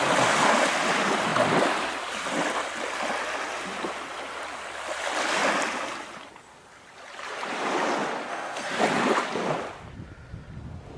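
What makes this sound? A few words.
waves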